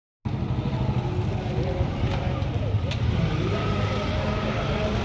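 Crowd noise: many indistinct voices over a heavy low rumble, starting abruptly just under half a second in.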